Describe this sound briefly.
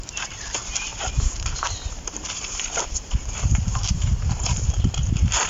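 African elephants walking past at close range on a sandy dirt road: irregular low thuds and scuffs of their feet, with scattered dry crackles.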